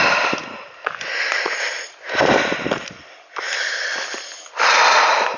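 A walker's heavy breathing close to the microphone: five loud breaths, about one every second, with faint footsteps on a stony path.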